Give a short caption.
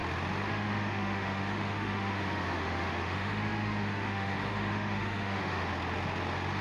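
Sonalika DI 50 RX tractor's diesel engine running.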